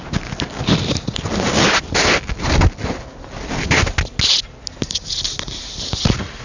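Rustling and scattered knocks and clicks, irregular, from a person moving and handling things close to the microphone.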